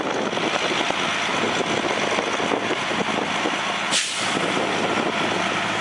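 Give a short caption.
Heavy dump truck's diesel engine running under load while its hydraulic bed tips up and the sand load slides out.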